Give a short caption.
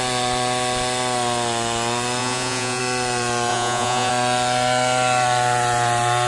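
Stihl 070 two-stroke chainsaw ripping a log lengthwise into boards.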